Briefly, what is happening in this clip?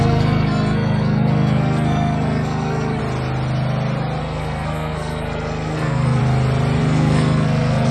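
A steady engine drone with a low hum whose pitch drifts slightly up and down, running throughout.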